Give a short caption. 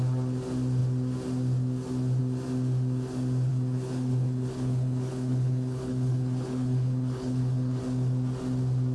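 A propeller aircraft's engines and propellers running at high power, heard inside the cabin during the takeoff and climb. It is a loud, steady drone with a fast, even throb.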